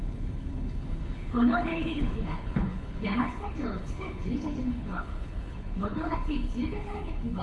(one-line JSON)
{"title": "yokohama, parking garage, announcement", "date": "2011-06-28 18:02:00", "description": "Inside the entrance of a parking garage. A repeated female automatic voice announcement.\ninternational city scapes - topographic field recordings and social ambiences", "latitude": "35.44", "longitude": "139.65", "altitude": "8", "timezone": "Asia/Tokyo"}